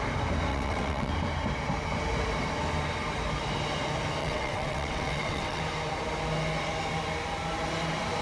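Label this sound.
freight train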